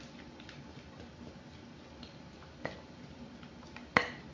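Three sharp, light knocks of a mixing bowl and utensil while cake batter is poured into a loaf pan, the loudest about four seconds in, over a faint steady hum.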